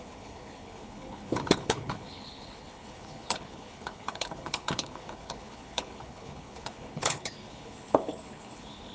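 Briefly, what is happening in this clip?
Scattered small metal clicks, taps and clinks from hands handling a Mamod model steam traction engine: its tinplate canopy being fitted and the spring drive belt on the flywheel worked into place. The clicks come irregularly, now singly, now a few in quick succession.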